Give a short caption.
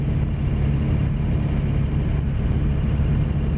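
Scania coach's engine and tyres heard from inside the cabin near the rear, a steady low drone with road rumble as the coach cruises along the highway.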